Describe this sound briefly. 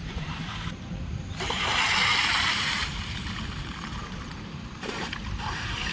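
Mini radio-controlled twin air-propeller boat running on water, with wind rumbling on the microphone throughout.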